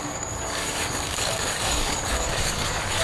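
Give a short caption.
Nylon tent rainfly being handled and pulled over a dome tent: fabric rustling.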